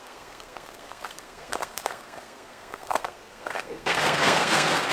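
Clear plastic sheeting crinkling and crackling as a roll of it is unrolled over loose hay. About four seconds in it turns into a loud, continuous rustle as the sheet is pulled and spread out.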